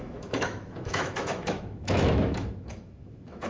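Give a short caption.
A door being opened and shut: a run of latch clicks and knocks.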